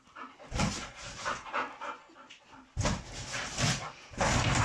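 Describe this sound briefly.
A bull terrier panting and scrabbling at a large cardboard box with its paws and muzzle. The cardboard rustles and thumps in bursts.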